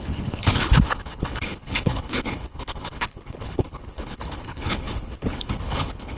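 Pencil writing on a pad of lined paper: faint, irregular scratchy strokes of graphite on paper. A louder brush and knock of the hand across the paper comes about half a second in.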